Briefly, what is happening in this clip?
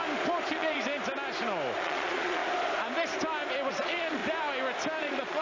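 A large football stadium crowd singing and chanting: a dense mass of many voices that keeps going without a break.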